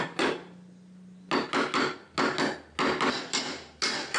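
Ball-peen hammer tapping on a large steel socket used as a driver, seating a new seal over a freshly packed bearing. Two taps, a pause of about a second, then light steady taps about four a second, each with a short metallic ring.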